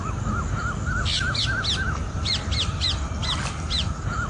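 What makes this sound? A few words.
bird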